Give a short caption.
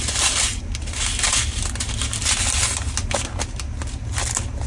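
Small plastic bags of diamond-painting drills crinkling and being torn open, mixed with clicks of small clear plastic bead bottles and their caps being handled.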